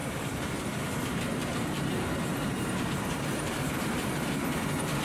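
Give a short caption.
Fablok-built narrow-gauge steam locomotive and its carriages rolling slowly into a station, wheels clicking on the rails. It grows steadily louder as the train approaches.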